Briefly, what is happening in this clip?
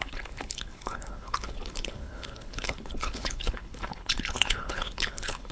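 Close-miked chewing and biting on braised crayfish, with many sharp clicks and crunches as the shells are cracked and pulled apart by hand.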